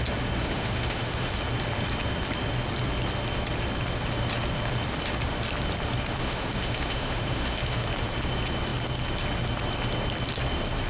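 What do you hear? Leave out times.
American Shorthair kitten licking water from the metal tip of a cage-mounted water-bottle nozzle: a fast, irregular run of faint wet clicks and ticks.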